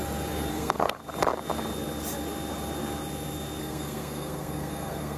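Steady engine drone with several held tones, broken about half a second in by a brief loud crackle and dropout of the phone's microphone being handled.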